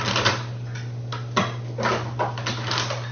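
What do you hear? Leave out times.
Kitchenware knocking and clinking a few times as water is measured out.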